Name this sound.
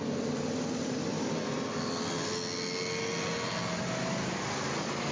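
motorcycle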